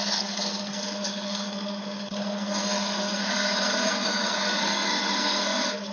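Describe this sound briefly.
Wood lathe running with a steady motor hum while a tool rubs and scrapes against the spinning pencil blank. The scraping breaks off briefly several times as the tool is lifted, and the hum carries on.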